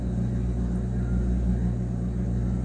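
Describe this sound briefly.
A steady low hum that does not change, with nothing else standing out.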